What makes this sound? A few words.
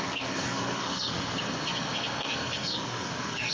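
mockingbird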